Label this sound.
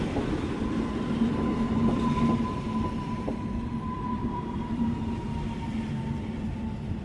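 electric train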